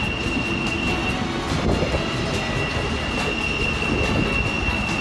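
Empty double-stack intermodal well cars rolling past on a tight curve: a low rumble with scattered clicks from the wheels, and a steady high-pitched wheel squeal that breaks off for a moment and returns, with a thump at the break about two seconds in.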